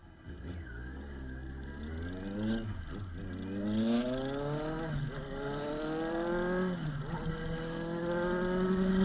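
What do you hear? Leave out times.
Kawasaki Ninja 1000's inline-four engine pulling away from low revs and accelerating through the gears.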